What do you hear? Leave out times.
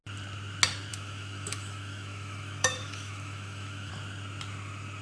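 Metal spoon and fork tossing cuttlefish and water spinach in a glass bowl, clinking sharply and irregularly against the glass, over a steady low hum.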